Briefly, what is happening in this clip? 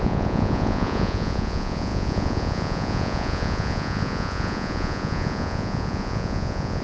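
Air rushing over a skydiver's camera microphone high above the ground: steady wind noise.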